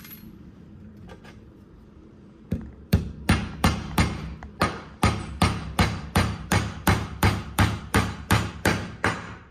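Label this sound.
hammering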